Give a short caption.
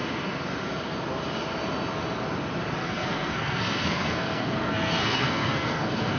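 Boeing 787-8's Rolls-Royce Trent 1000 turbofans at takeoff power during the takeoff roll.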